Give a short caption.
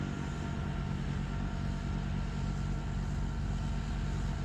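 Trackless MT6 municipal tractor running steadily while blowing snow.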